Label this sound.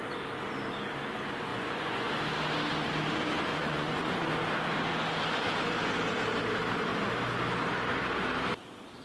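traffic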